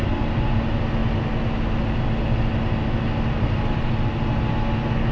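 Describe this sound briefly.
John Deere 6215R tractor's six-cylinder diesel engine running steadily, a continuous drone.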